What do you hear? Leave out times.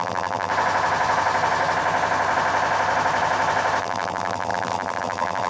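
1.1 kW vacuum pump of a single-mould vacuum former running steadily with a fast, even pulsing, holding suction on the freshly formed plastic sheet while it hardens over the mould.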